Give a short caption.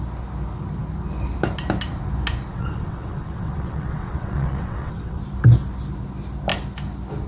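Plastic measuring cup knocking against a stainless steel mesh sieve as flour is scooped and sifted: scattered light clinks.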